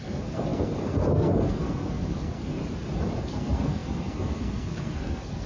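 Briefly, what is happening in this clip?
Thunder.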